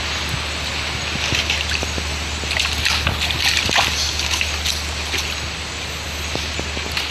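Scattered small splashes, drips and light clicks as a cast net is hauled up with shrimp, over a steady low hum.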